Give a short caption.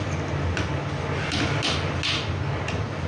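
Scattered small clicks and light knocks as a finderscope and its bracket are handled and fitted onto the mounting bolt of a reflector telescope tube. A steady low hum runs underneath.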